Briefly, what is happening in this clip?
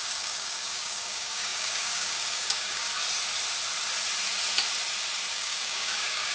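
Okra, onions and spices frying in oil in a metal pan, just splashed with tamarind water: a steady sizzle. A few short clicks come from the spoon against the pan as the okra is stirred.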